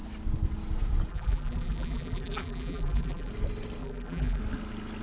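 Boat's outboard motor running steadily at trolling speed, a low even hum, with irregular low rumbles of wind buffeting the microphone.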